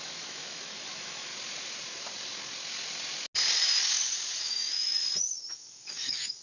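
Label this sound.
upholstery extractor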